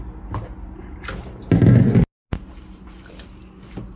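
Kitchen handling noises: a loud half-second burst of rustling and knocking about halfway through that cuts off suddenly, then faint ticks of a spoon against a steel mixing bowl.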